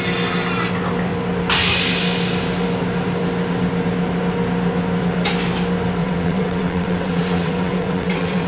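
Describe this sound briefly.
Steady hum of a Long Island Rail Road M7 electric railcar, heard inside its small restroom.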